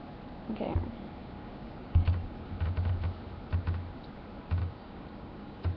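Irregular soft taps and knocks close to the microphone from hands and a thin art brush working at a tabletop, about a dozen over the last five seconds.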